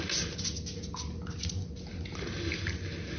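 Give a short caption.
Dandie Dinmont dog chewing and licking at something on the floor.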